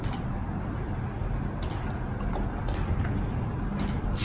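Scattered clicks from a computer keyboard and mouse, about six spread irregularly over a few seconds, over a low steady hum.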